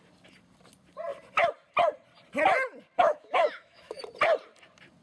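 A dog barking: a quick run of about eight short, high-pitched barks starting about half a second in.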